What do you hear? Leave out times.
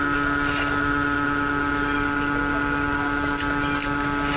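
Eating sounds of tofu and rice eaten by hand: soft chewing and a few sharp mouth clicks and smacks, over a steady electrical hum of several held tones.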